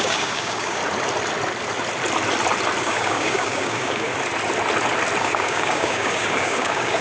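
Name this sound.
stream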